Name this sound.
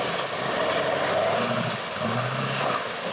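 pickup truck engine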